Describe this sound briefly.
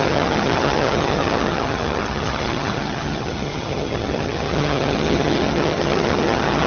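Small waves breaking and washing up onto a coral-sand beach.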